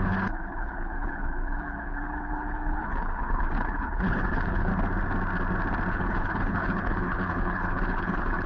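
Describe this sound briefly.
Jawa Pionýr moped's 50 cc two-stroke single-cylinder engine running under way, heard from the rider's position. The note climbs slightly.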